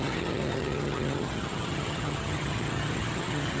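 Steady low rumble of distant engine noise, with a faint hum that fades out about one and a half seconds in.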